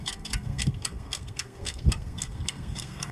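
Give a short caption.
Hand pump being worked steadily.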